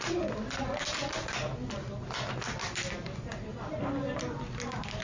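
Clear plastic carrier sheet of heat transfer vinyl being peeled off a freshly pressed jersey number, crackling in quick, irregular bursts of sharp clicks. It is a warm peel, pulled after the transfer has cooled only a little.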